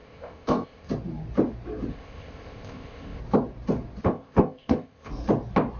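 Kitchen knife chopping red onion finely on a cutting board: sharp knocks of the blade on the board. A few spaced strikes, a short pause, then an even run of about three strikes a second.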